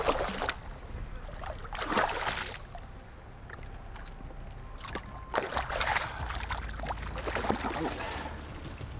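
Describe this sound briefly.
A hooked trout thrashing at the surface close to the bank, making a string of water splashes.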